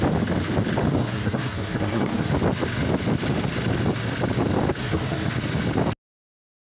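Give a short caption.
A vehicle's engine running with wind buffeting the microphone, riding along a road in an open vehicle. The noise is steady and loud.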